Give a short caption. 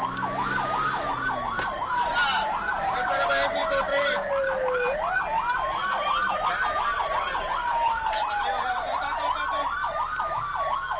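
Fire engine sirens heard from inside the cab while responding. One runs in a fast, rapid yelp.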